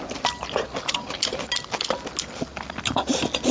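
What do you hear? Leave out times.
Close-miked eating of stir-fried rice noodles: slurping and chewing, with many small clicks of chopsticks against the bowl.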